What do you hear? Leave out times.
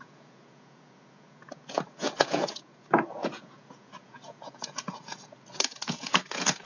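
Hands opening a cardboard box of trading cards and handling the metal tin inside it on a wooden desk: an uneven string of sharp clicks and knocks, with bursts of scraping, rustling noise.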